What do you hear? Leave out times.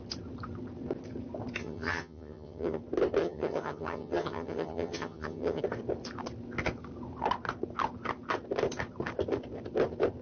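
Close-miked chewing of hard white slate pieces: a dense, uneven run of sharp crunches and crackles, with a low steady hum underneath.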